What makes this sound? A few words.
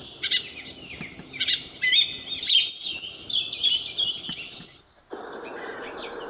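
house finch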